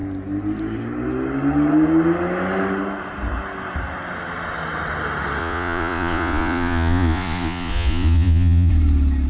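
Kia Stinger GT's 3.3-litre twin-turbo V6 breathing through a Bastuck aftermarket exhaust, accelerating toward and past: the engine note rises for about three seconds, falls back, then climbs again into a deep exhaust drone as the car passes close near the end.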